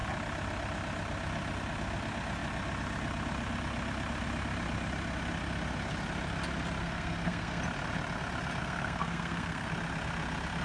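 Case 75C tractor's diesel engine running steadily, with a few light clicks near the end.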